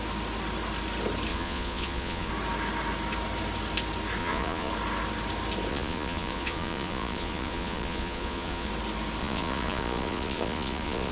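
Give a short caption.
Flood coolant spraying and splashing over the work inside a 5-axis CNC milling machine as its spindle cuts a part.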